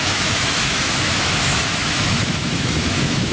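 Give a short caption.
Windstorm with light rain: steady rain hiss under gusting wind that rumbles on the microphone.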